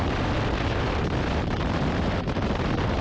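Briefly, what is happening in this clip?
Steady wind rush on the microphone of a camera riding on a moving Honda motorcycle, mixed with the bike's engine and road noise.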